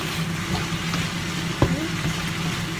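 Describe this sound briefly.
Zucchini and other vegetables sizzling in a nonstick frying pan while a spatula stirs them.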